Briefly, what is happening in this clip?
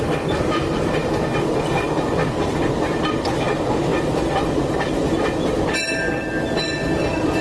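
A Disneyland Railroad steam locomotive running, heard from inside its cab as a steady rumble and clatter of engine and wheels.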